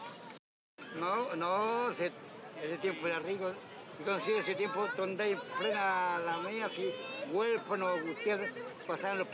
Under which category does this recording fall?
Speech > Solo speech